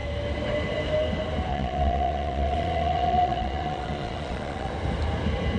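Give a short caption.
Southern Class 377 electric multiple unit passing close by: a steady low rumble of its wheels on the track.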